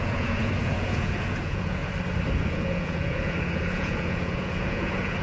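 Magirus 6x6 truck's diesel engine running steadily as the truck drives through mud and standing water.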